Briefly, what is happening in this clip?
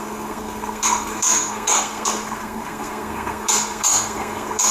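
Food in a wok on an electric stove being stirred.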